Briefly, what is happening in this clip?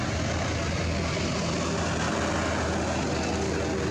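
Jet engines of a landing Malaysia Airlines Boeing 737 as it touches down and rolls out: a loud, steady rush of engine noise with a low hum beneath.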